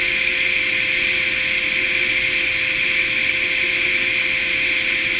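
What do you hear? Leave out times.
Geotechnical centrifuge running in flight: a steady mechanical whir and rushing hiss with a constant hum.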